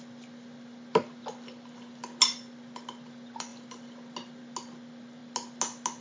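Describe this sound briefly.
Metal spoon clinking and scraping against a glass jar as slime glue and activator are stirred, in irregular sharp clinks with a steady low hum underneath.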